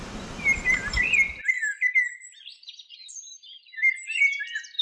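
Songbirds chirping and trilling in quick, varied phrases. A steady rushing noise underneath cuts off suddenly about a second in, leaving only the birdsong.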